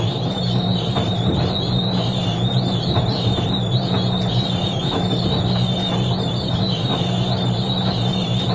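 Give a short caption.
LG DirectDrive 6 kg front-loading washing machine running its wash, the drum turning the sudsy load: a steady hum with a high, wavering whine on top.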